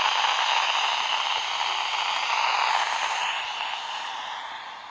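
Amateur radio transceiver giving out FM receiver hiss with the squelch open, no signal heard, slowly easing in level. A short click right at the end.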